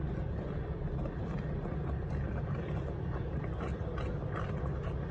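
A spoon stirring thickening custard in a pot on the stove, scraping and knocking against the pan's sides and bottom in irregular strokes, a few a second, over a steady low rumble.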